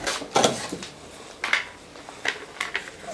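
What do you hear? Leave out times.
Workshop handling noise as a thin plywood plank template is fitted and clamped against a wooden boat's keel and stem: scattered wooden knocks, taps and clicks.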